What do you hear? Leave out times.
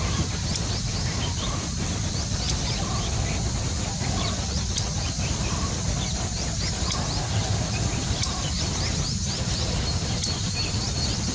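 Outdoor ambience: a steady low rumble under a faint band of high, chirping calls.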